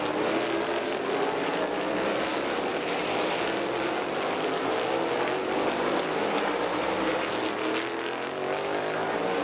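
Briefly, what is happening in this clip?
Several race cars' engines revving hard through the gears, overlapping, their pitch climbing with each upshift and dropping between shifts.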